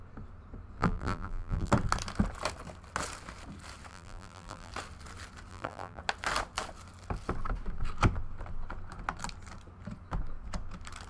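Plastic shrink-wrap crinkling and tearing as it is stripped off a sealed box of trading cards, in a dense run of irregular crackles and sharp clicks, with the cardboard box being handled.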